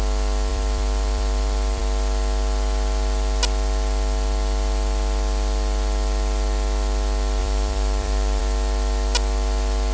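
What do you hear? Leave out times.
Steady electrical mains hum from the chamber's microphone and recording system.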